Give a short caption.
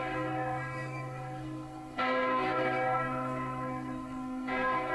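A single large church bell, the abbey's c′-tuned, 2,100 kg bell 'St. Benedikt' cast in 1950 by Karl Hamm, is being swung and rung. Its clapper strikes at a slow, even rhythm, and each stroke rings on into the next over a deep hum. This is the Friday ringing at 3 pm for the hour of Jesus's death.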